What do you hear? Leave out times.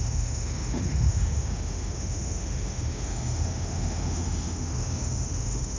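A steady high-pitched chorus of insects calling in the trees, over a low rumble.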